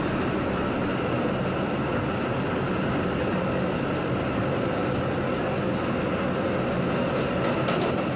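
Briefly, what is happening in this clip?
New York City Subway 4 train running at speed through the tunnel, heard from inside the car: a loud, steady rumble of wheels on rail with faint whining tones.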